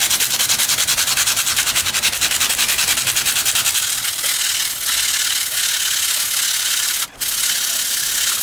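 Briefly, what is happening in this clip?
80-grit sandpaper rubbed by hand over the scratched edge of an alloy wheel rim, sanding down deep curb-rash scratches.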